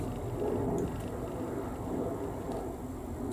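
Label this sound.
side cutters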